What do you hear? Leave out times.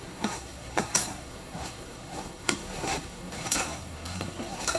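Wire whisk stirring cake batter in a glass bowl.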